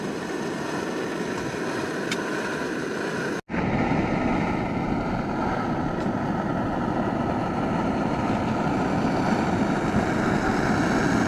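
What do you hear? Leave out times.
Portable gas canister stove burning steadily under an aluminium mess-tin pan of food frying in oil, a continuous hiss and sizzle.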